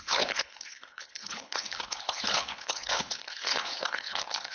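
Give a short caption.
A cat eating raw meat close to the microphone.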